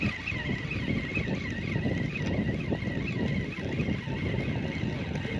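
A Runcl Titan II spinning reel cranked steadily to reel in a whiting, against wind buffeting the microphone. A high wavering whine runs until about three and a half seconds in.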